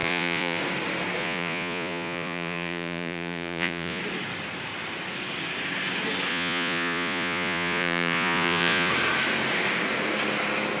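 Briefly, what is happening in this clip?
Steady hum of distant motor traffic.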